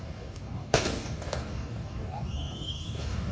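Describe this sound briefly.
Aerial fireworks bursting overhead: about four loud, sharp bangs at uneven intervals, with fainter pops between them, over a steady low background rumble.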